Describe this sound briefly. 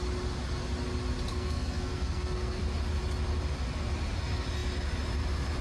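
City street traffic with a steady low engine rumble.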